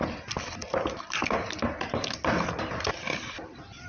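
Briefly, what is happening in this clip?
Irregular small clicks and taps of plastic cosmetic tubes and caps being handled and squeezed over a plastic mixing bowl.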